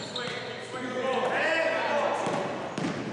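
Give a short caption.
Basketball game in a gym: the ball bouncing on the wooden court amid players' calls and voices, echoing in the large hall.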